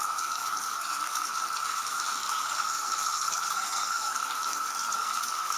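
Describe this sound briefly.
Tiered garden fountain running: water spilling from the top tier and splashing and trickling steadily into the basin.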